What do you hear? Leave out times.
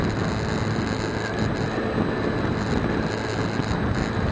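Bixler 2 RC plane's electric motor and 7x6 propeller running steadily in cruise, heard from an onboard camera as an even hum mixed with rushing air over the microphone.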